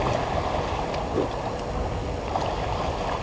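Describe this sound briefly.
Water sloshing and splashing as an elephant wades through a waterhole, pushing through the water and moving its trunk in it.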